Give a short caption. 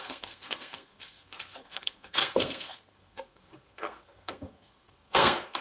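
Corded electric staple gun firing staples through plastic sheeting into the wood of a planter box: sharp single shots at uneven intervals.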